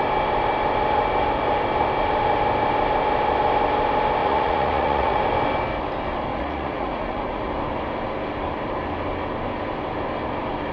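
Milling machine with an angle head drilling into the end of a forged truck tie rod: the spindle and drill run steadily with a whine over an even noise. About five and a half seconds in, the sound drops a little quieter and the higher tones fall away.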